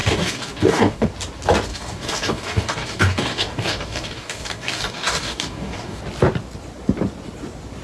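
Irregular rustling, crinkling and light clicks of plastic card sleeves and holders being handled, with one sharper click just before the end.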